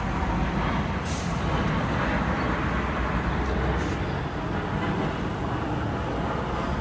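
Street traffic rumble from a heavy vehicle passing, with a short hiss about a second in.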